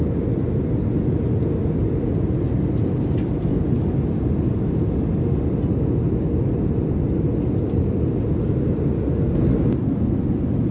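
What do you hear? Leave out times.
Jet airliner cabin noise in cruise: a low, steady rumble of engine and airflow that hardly changes.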